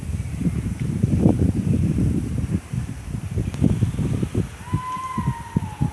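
Wind buffeting the microphone: a loud, dense low rumble with irregular gusts. About four and a half seconds in, a single long whistle-like tone comes in, falling slightly in pitch.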